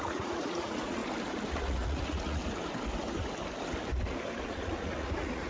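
Mountain stream running: a steady rush of flowing water, with a couple of low rumbles about one and a half and three and a half seconds in.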